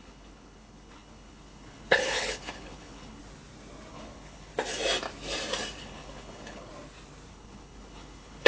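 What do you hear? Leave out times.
Wooden spoon scraping diced filling out of a frying pan and onto raw minced beef.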